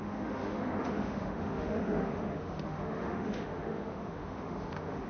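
Steady outdoor background noise on a residential street: a low, even rumble with a few faint brief ticks.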